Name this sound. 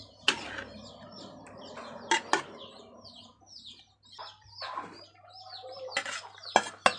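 spatula on wok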